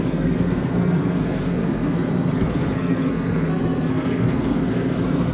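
Steady low background hum over a constant rush of noise, with no single events in it.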